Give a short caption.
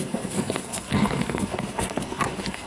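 Plastic toy pet figurines tapped and knocked on a floor as a hand makes them walk, giving irregular clicks and handling rustle.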